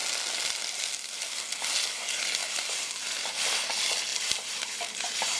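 A hot saucepan of mirepoix (onions, carrots and celery) sautéing in olive oil sizzles steadily as chicken broth is poured in from a carton, with a spatula stirring.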